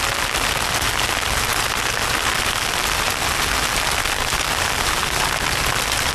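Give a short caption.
Steady rain falling, an even hiss of drops.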